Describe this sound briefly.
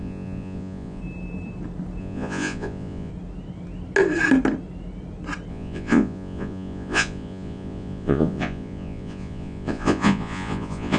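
Hard plastic parts of a Total electric paint sprayer being handled and fitted together by hand: scattered clicks, knocks and scrapes.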